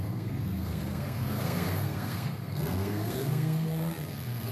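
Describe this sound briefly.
Several stock-car engines revving hard and accelerating together as the pack of tuff cars pulls away, pitches rising and falling unevenly.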